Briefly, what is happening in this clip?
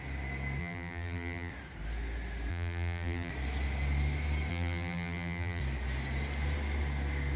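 Diesel engine of a container reach stacker running and working.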